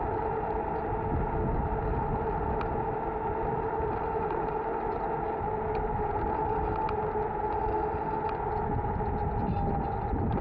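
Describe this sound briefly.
A ridden vehicle's motor whining as it pulls away from a stop.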